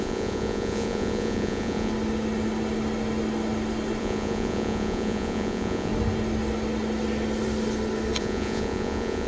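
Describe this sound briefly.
Moving-head stage lights' cooling fans and motors running with a steady hum and a constant low tone.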